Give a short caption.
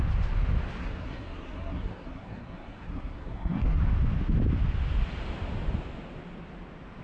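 Strong wind buffeting the microphone, a heavy low rumble that rises and falls in gusts.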